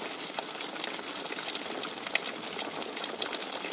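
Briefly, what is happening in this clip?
Rainwater falling hard and fast in a steady downpour: an even hiss of water with many small drop splashes ticking through it.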